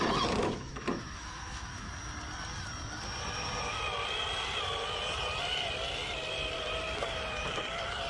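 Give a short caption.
Small electric motor and geartrain whine of scale RC crawler trucks driving over rough ground.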